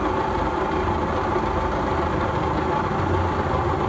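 Small electric snail-tail-cutting machine running steadily and smoothly, its belt-driven cutter drum turning with an even mechanical whirr and a faint steady tone.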